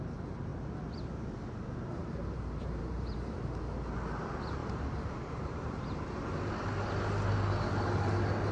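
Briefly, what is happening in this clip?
Road traffic: a steady rush of car engines and tyres with a low hum.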